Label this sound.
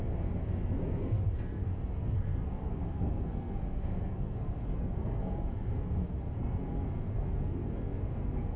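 subway train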